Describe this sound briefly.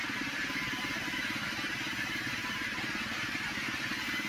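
Sawmill machinery running steadily: an even, engine-like mechanical noise that holds the same level throughout.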